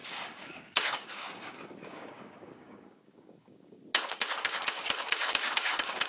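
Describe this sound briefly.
9mm blowback AR pistol with a tungsten-weighted bolt carrier and short buffer being fired.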